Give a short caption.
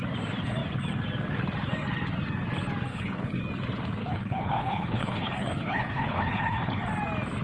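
Outdoor farm ambience: many short bird calls, chirps and glides, scattered throughout over a steady low hum.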